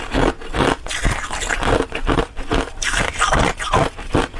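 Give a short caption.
Clear ice sticks being bitten and chewed, a continuous run of sharp cracks and crunches, recorded close up on a clip-on microphone.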